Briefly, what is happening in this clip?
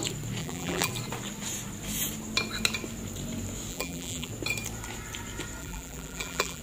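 Close-up eating sounds of chicken noodles: a metal fork and spoon clinking and scraping on a plate, with chewing.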